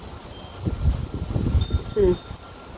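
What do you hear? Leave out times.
Wind buffeting the microphone in gusts.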